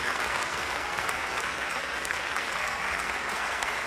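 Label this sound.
audience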